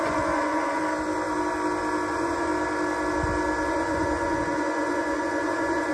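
Battery-powered hydraulic pump motor of a Big Joe walk-behind forklift running steadily as it raises an engine on a pallet, a steady electric whine that stops suddenly about six seconds in.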